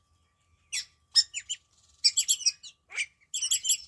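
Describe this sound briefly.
Wattled starlings calling in a flock: short bursts of high, squeaky chattering calls broken by gaps.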